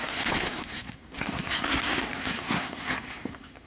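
Nylon shoulder bag being handled and turned over: an irregular run of soft rustles, scuffs and light taps from the fabric and its fittings, loudest about half a second in.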